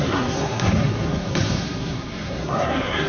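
A basketball bouncing on a hardwood gym floor, a few dribbles about a second apart, with voices of players and spectators in the large hall.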